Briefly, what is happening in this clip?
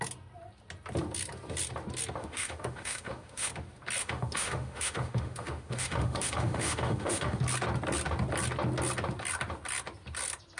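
Hand ratchet wrench clicking as a bolt on the front of a washing machine tub is unscrewed. The clicks come fast.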